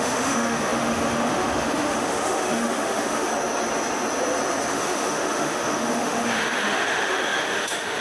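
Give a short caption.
CNC lathe running its program.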